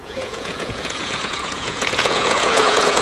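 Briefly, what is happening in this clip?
Kyosho Blizzard RC snowcat's electric motor and track drive whirring with a fine rapid clatter as it crawls through snow.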